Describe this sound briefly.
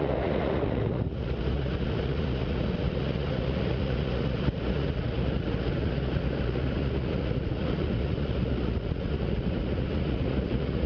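Ultralight trike's engine running steadily in cruise, a constant drone mixed with heavy wind rush on the microphone.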